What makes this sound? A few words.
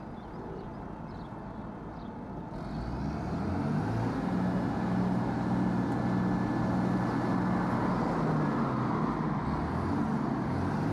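vehicle engine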